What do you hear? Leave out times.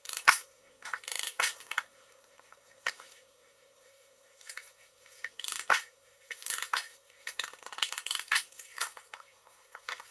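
MDF panels being handled, fitted together and set down on an MDF workbench: scattered light knocks, taps and scrapes of board on board.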